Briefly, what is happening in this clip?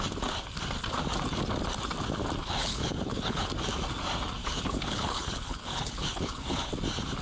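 Wind buffeting the microphone, with a dense run of rhythmic knocks and rattles throughout.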